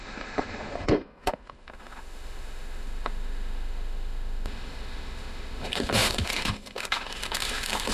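Things cracking and bursting as a car's tyre rolls over them. One very loud sharp crack comes about half a second in, then a quick cluster of cracks and crunches about five and a half seconds in and a single crack near the end, over a low steady hum.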